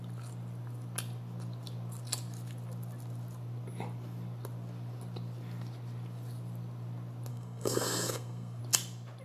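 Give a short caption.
A person chewing and biting food eaten by hand (grilled pork, corn and noodles), with scattered small wet clicks and smacks of the mouth and fingers.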